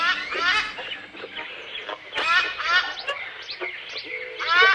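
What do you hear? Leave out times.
Recorded jungle ambience of birds calling.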